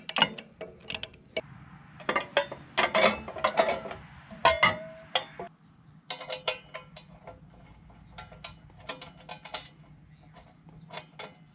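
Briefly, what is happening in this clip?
Irregular metallic clicks and clanks of hand tools and steel parts being worked on a tractor PTO driveline where it fits onto the rototiller's gearbox shaft.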